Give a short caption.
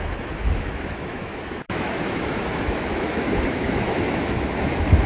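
Small Mediterranean waves washing and breaking over shoreline rocks, a steady surf wash.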